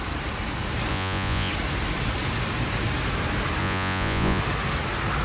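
Steady, even rushing noise with a low rumble and no clear tone.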